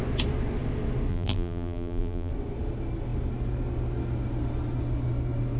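Combine harvester running, heard from inside its cab: a steady drone with a strong low hum, and two faint clicks about half a second and one and a half seconds in.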